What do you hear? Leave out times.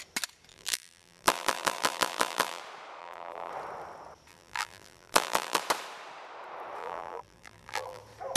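A 9mm compact pistol fired in four quick strings of rapid shots, about five to eight shots per string, with a long echo trailing off after each string.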